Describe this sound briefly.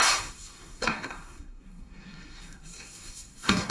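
Glazed ceramic subway tiles clinking and knocking against each other as they are handled and set into tile adhesive on a wall: a dozen or so irregular, sharp clinks.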